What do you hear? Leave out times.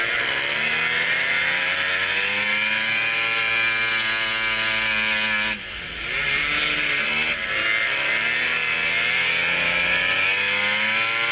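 Racing snowmobile engine at full throttle.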